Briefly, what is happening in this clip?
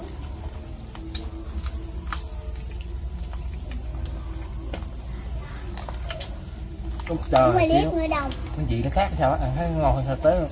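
Insects chirring in one steady high-pitched tone, with a few faint clicks and taps.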